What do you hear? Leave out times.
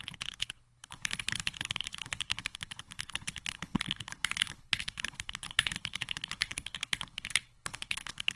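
Fast, continuous typing on a Savage65 custom mechanical keyboard with a POM plate, lubed Dogikon linear switches and PBT keycaps. It is a dense stream of keystroke clacks with a few short pauses.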